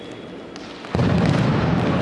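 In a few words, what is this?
referee whistle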